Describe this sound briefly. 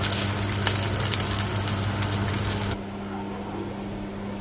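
Rice and an egg sizzling in hot oil in a cast-iron skillet, with occasional scrapes and taps of a wooden spatula against the pan.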